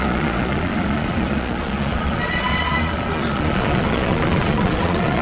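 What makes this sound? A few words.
truck engine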